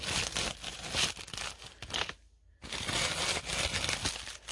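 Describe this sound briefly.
Frost and thin ice being scraped off a car's surface with a scraper blade.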